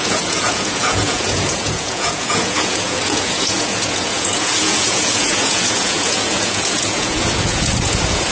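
Omelette of egg, onion and green chilli frying in mustard oil in a nonstick pan on low heat: a steady sizzle, with a few soft clicks of the spatula as the omelette is lifted and turned over.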